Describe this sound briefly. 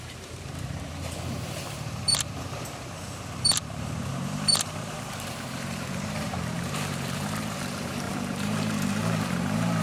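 Suzuki Samurai off-road 4x4 engine running under load on a steep, muddy climb, its pitch rising and falling with the throttle and growing louder as it nears.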